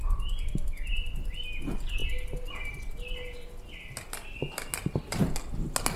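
A bird chirping in short, repeated notes for the first few seconds, over a low rumble. In the second half comes a run of sharp clicks and knocks.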